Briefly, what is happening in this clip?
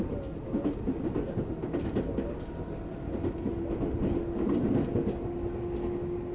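Tobu 10000 series electric train heard from inside a motor car as it accelerates from a station. The traction motors' whine rises in pitch, and the wheels clack over rail joints more and more often as speed builds.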